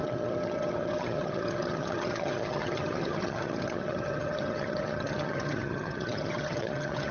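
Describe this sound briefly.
Steady hum of a boat engine running at one unchanging pitch, over a wash of wind and water noise.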